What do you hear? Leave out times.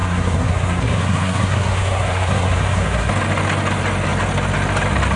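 Engine of a small Oliver crawler tractor running steadily at low speed as it tows a log-loaded bobsled.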